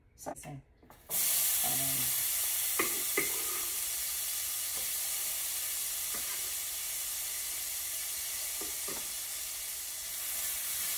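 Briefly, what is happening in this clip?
A few faint clicks of handling.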